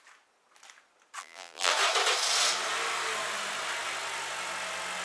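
A 2007 Honda Fit's 1.5-litre four-cylinder engine being started: a few light clicks and knocks, then about two seconds in a brief loud burst of cranking as it catches, settling into a steady idle.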